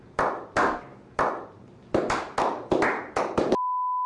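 Hand claps in a slow clap that starts with single claps well apart and quickens to a rapid run of several claps a second. Near the end it is cut off abruptly by a steady high test-tone beep, the kind that accompanies a broadcast test card.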